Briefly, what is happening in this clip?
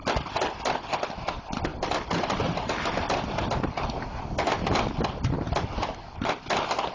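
Fireworks crackling.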